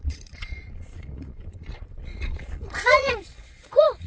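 A puppy gives a quick run of high, squeaky whimpering yelps about three seconds in and one more short cry at the very end, over a low rumbling background.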